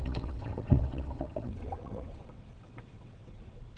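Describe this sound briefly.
A canoe pole being planted and pushed through a shallow rapid, making irregular knocks and thumps against the canoe and riverbed over the steady rush of water along the hull.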